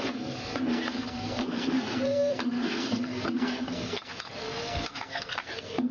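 Two flat metal spatulas scraping and knocking on a large iron tawa griddle as chicken masala is stirred and gathered, with many short scrapes over a steady low hum.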